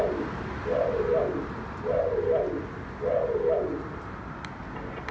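Aftermarket external sound speaker on a Tesla Model S playing a novelty sound clip: a short mid-pitched rise-and-fall hoot, repeated four times about a second apart.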